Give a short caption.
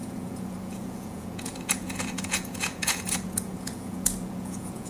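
Hard 3D-printed plastic parts being handled and fitted together: scattered clicks and knocks.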